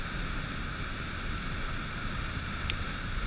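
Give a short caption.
Flood-swollen river pouring over a weir and churning below it: a steady rushing of water, the river in spate after days of rain.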